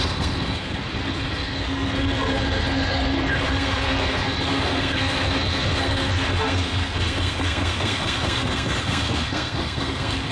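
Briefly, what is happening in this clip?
Freight train of covered grain hopper cars rolling past: a steady rumble of steel wheels on rail with rapid, continuous clicking as wheelsets pass over the track, and a steady low hum underneath.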